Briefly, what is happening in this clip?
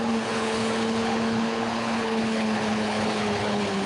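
A John Deere 4250 Pro Stock pulling tractor's turbocharged diesel engine runs flat out under load as it drags the weight-transfer sled.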